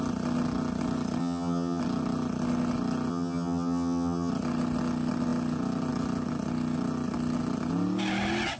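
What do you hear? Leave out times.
Drag car engine revving hard and accelerating.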